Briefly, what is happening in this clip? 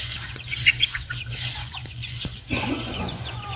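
A flock of young chickens clucking softly while foraging, with a few brief higher chirps.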